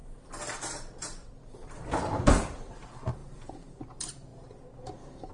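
Kitchen utensil drawer being rummaged through with a rattle, then pushed shut with a thump about two and a half seconds in; a sharp click follows a little over a second later.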